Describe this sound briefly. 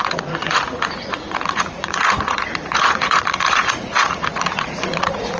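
3x3 Rubik's cube being turned quickly by hand: irregular clusters of light plastic clicks and rattles as its layers snap around.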